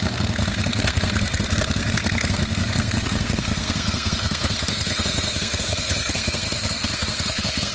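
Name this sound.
motorcycle engine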